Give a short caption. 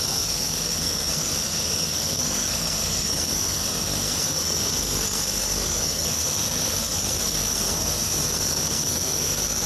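Convair 580's Allison turboprop engines running as the aircraft taxis: a steady high turbine whine over a low propeller drone.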